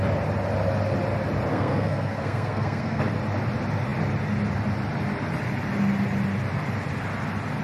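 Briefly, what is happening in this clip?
Track-laying machine and its train of rail and sleeper wagons moving along the viaduct.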